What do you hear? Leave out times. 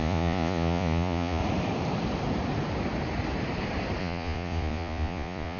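Ocean surf breaking and washing up onto a sandy, rocky beach, a steady rush of waves, with wind rumbling on the microphone.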